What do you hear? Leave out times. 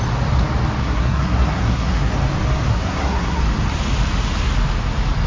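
City street traffic on wet roads: a steady low rumble of cars.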